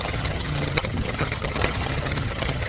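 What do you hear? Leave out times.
Steady rain falling, a dense patter of small drop ticks over an even hiss, with an uneven low rumble underneath.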